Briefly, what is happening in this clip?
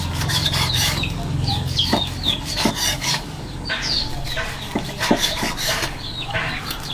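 Chickens calling: many short, falling high peeps from chicks, with clucking, over rustling and scraping.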